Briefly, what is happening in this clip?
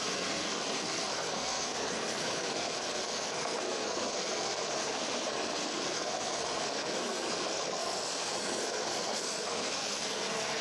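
Freight cars of a Union Pacific merchandise train, mostly autoracks, rolling past close by: a loud, steady noise of steel wheels running on the rails.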